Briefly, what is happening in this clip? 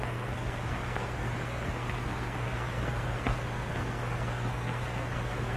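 Steady hiss with a low hum from an old film soundtrack, with a few faint clicks.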